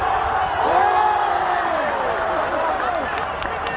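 Stadium crowd shouting and cheering, many voices overlapping, with scattered clapping in the second half.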